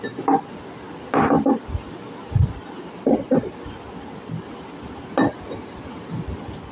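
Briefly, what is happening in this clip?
Dry white chalk-clay discs handled by hand: scattered hard clicks and knocks as they are set down and tapped against one another and a clay dish.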